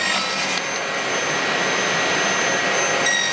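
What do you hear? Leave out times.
Small metal lathe running with a steady whine as a cutting tool turns down a round wooden rod.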